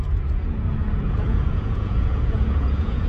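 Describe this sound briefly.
Car driving, heard from inside the cabin: a steady low engine and road rumble with tyre noise.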